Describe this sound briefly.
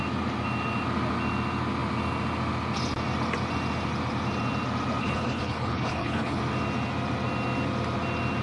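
Volvo excavator's diesel engine running steadily as it holds a load on its boom, with a steady run of high, evenly spaced warning beeps.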